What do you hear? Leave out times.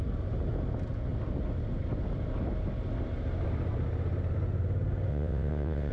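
Yamaha TDM900's 900 cc parallel-twin engine running while the motorcycle rides down winding bends, mixed with a low rush of wind on the microphone; its pitch rises and falls gently a few times.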